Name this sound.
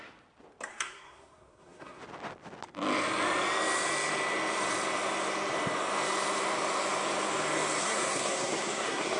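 magnetic drill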